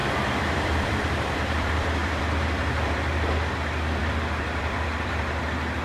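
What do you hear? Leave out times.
Diesel engines of JR Kyushu KiHa 40-series railcars rumbling at a station.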